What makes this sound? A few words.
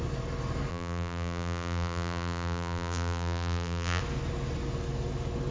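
machine hum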